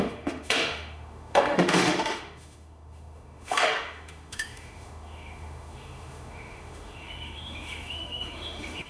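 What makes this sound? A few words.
hammer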